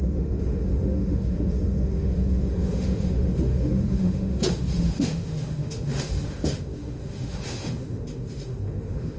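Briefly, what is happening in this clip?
Class 455 electric multiple unit heard from inside its rear cab, running slowly over points into a terminus platform.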